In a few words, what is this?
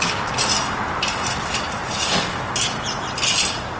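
hand tool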